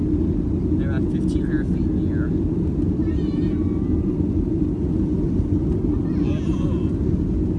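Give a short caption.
Steady low roar inside the cabin of a Boeing 737-300 climbing after takeoff: its CFM56 jet engines and the rushing air, even in level throughout. Faint passenger voices come through at moments.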